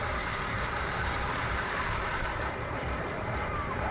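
Steady rushing noise of a sky bike ride on a high steel cable: wind over the microphone mixed with the overhead trolley's wheels rolling along the cable, with faint steady whining tones in it.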